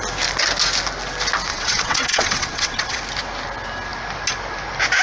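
Scattered light clicks and knocks as a reacher-grabber tool and plastic hanging-plant pots are handled inside a metal dumpster, with a brief rustle near the end.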